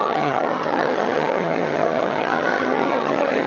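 Audience chatter: many people talking at once in a large hall, a steady babble of overlapping voices.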